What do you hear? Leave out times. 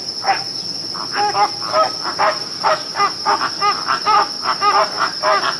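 Nature ambience: a steady, high-pitched insect trill with many short bird chirps over it.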